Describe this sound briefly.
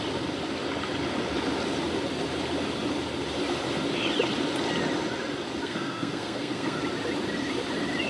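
Steady rushing noise like a running stream, with a few faint short high chirps here and there.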